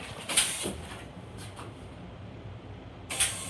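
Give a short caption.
A Long Island Rail Road M7 railcar toilet with a stainless-steel bowl flushing.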